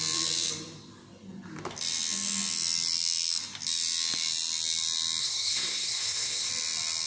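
Electric tattoo machine buzzing steadily. It stops for about a second shortly after the start, starts again, and cuts out once more very briefly near four seconds before running on.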